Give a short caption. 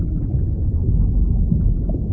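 Underwater ambience: a steady, muffled low rumble and wash of water, with nothing bright or high above it.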